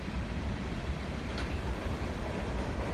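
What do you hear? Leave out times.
Freight train cars rolling past on the track: a steady low rumble of steel wheels on rail.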